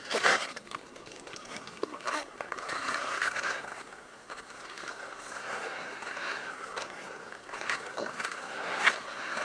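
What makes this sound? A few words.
footsteps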